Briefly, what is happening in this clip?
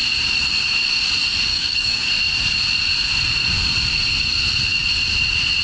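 Steady high-pitched jet turbine whine, two held tones that stay level, over a low rumble that swells and fades.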